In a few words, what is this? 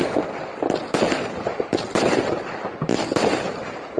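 fireworks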